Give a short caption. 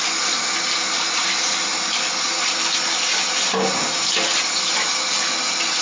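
Steady rush of running water, with a few sharp clicks scattered through it.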